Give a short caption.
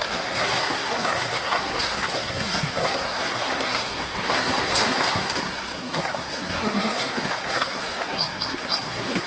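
African elephants wading and splashing in a waterhole: steady sloshing and splashing of water with small drips and splashes throughout.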